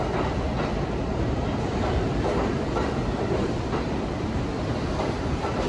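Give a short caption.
New York City subway train running along the station track, its wheels clacking again and again over rail joints over a steady rumble.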